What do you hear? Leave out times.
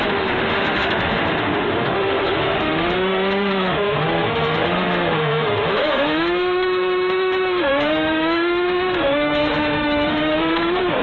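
Stock Yamaha Banshee ATV's two-stroke parallel-twin engine at full speed.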